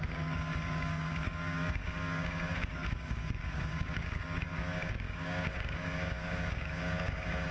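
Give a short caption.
Mercury 225 Sport XS outboard motor running steadily at speed, with hull, water and wind noise.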